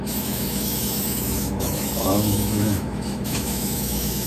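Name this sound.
spray can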